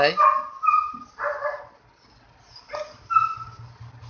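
A dog barking in short yips, three times, with a sharp click just before the last one.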